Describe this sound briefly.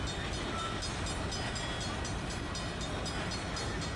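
Freight train of covered grain hopper cars rolling past: a steady, continuous noise of steel wheels on rail.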